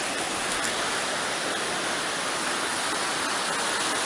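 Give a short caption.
River rapids rushing under the bridge: a steady roar of fast water.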